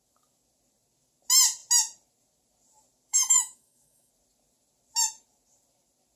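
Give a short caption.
Squeaky toy gnomes squeezed, giving about seven short, high squeaks: a pair.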